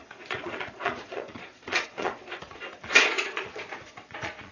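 Metal clicks and clatter from the upper wheel door of a Record Power BS250 bandsaw being unfastened and swung open, with the loudest knock about three seconds in.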